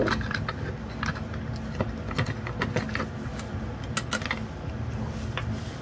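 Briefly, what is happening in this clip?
Scattered small clicks and taps of a screwdriver backing screws out of the back of a REV Robotics Pneumatic Hub's housing.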